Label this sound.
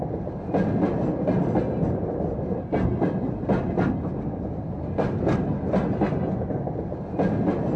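train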